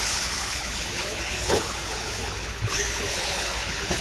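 1/10-scale short course RC trucks running on a dirt track, heard as a steady hum of motors and tyres with faint rising and falling whines. There is one sharp knock about two-thirds of the way through.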